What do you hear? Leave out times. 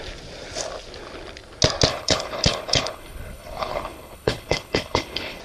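Paintball marker firing.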